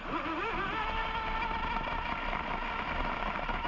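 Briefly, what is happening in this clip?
Pro Boat Blackjack 29 RC speedboat's electric motor whining, its pitch rising and falling with the throttle, over water rushing against the hull.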